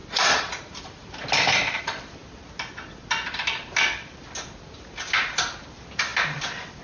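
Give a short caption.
Scattered light metallic clicks and taps as a wrench and bolts are worked on the steel frame of a DeWalt rolling table saw stand.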